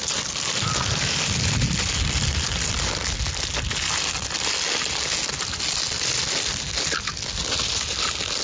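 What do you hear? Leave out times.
Clear plastic packaging bag crinkling and rustling as hands open it and pull out a die-cast toy tractor.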